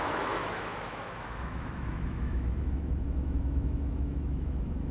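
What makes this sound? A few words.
van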